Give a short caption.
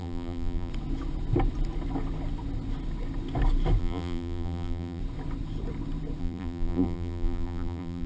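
A boat's small outboard motor running steadily at low speed, with a few sharp knocks against the boat scattered through it.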